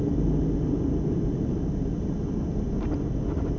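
Inside the cab of a moving DAF lorry: steady engine and road drone, with a few faint light clicks about two and a half seconds in.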